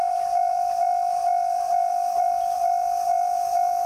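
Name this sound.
level crossing bell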